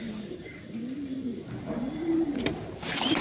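Racing homer pigeons cooing: two low, rising-and-falling coos. Near the end comes a sudden loud flurry of wings flapping as the birds scatter in the cage.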